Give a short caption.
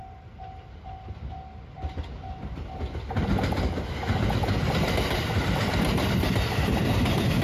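A level-crossing warning bell pulses with a steady ding-ding.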